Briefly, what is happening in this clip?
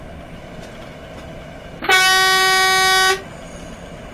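A bus horn honking.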